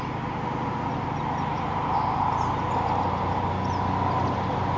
Black River, South Haven, Michigan, USA - Blue Star Highway
Ambient recording from packraft while floating the Black River approaching Blue Star Highway Bridge.
Michigan, United States, 20 July 2021, ~12:00